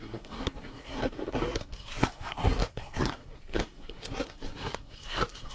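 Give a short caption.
Refrozen foam ice being bitten and chewed: a dense, brittle crunching and crackling as the frozen foam breaks between the teeth.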